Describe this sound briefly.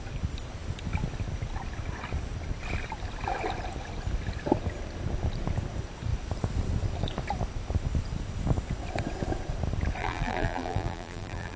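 Muffled underwater sound from a camera in a waterproof housing submerged in shallow sea water.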